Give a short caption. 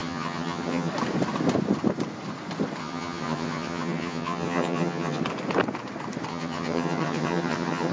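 A horse's hooves clip-clopping on a paved road as it pulls a two-wheeled cart, a run of sharp hoofbeats over road noise.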